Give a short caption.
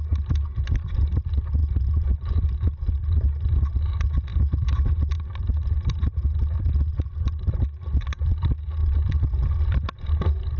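Wind buffeting and ride vibration on a camera mounted on a mountain bike riding rough dirt singletrack: a loud, steady low rumble with many small clicks and rattles from the bike going over roots and ruts.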